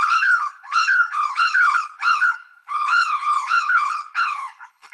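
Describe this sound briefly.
African fish eagles calling.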